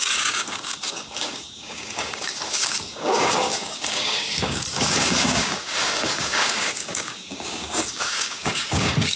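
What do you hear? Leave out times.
Paper slips being handled and rustled and dropped into a clear plastic tub.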